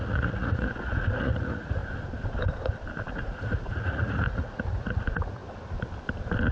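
Running stream water with irregular low rumbling on the microphone. A few small sharp clicks come about two and a half and five seconds in.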